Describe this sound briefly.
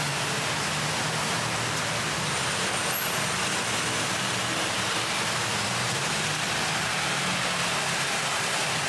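Steady traffic noise of a busy city road: engines of passing vehicles running in a continuous hum of tyres and motors.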